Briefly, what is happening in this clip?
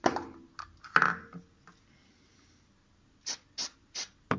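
Short knocks and clicks of a wooden block and a metal socket mounting frame being handled in a wall socket box.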